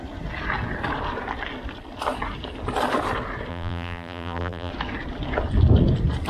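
Mountain bike rolling along a forest trail: a rough rushing of tyre and wind noise with scattered clicks and knocks from the bike.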